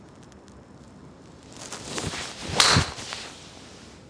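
Wilson D9 driver swung and striking a golf ball: a rush of noise builds for about a second, then a single sharp crack of impact near three seconds in, the loudest sound, fading quickly.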